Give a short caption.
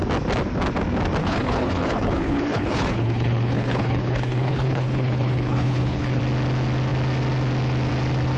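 1999 Mercury Optimax 225 outboard, a direct-injected two-stroke V6, accelerating hard to get the boat up on plane.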